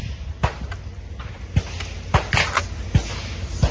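Shotgun shots from elsewhere on the sporting clays course, a scattered run of about eight sharp pops at irregular spacing, the loudest just before the end, over a steady low rumble.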